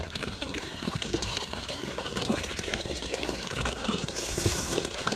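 Water trickling and pouring steadily, the tubewell water that fills the cattle's trough.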